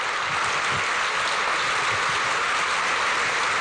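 Audience applauding steadily and loudly.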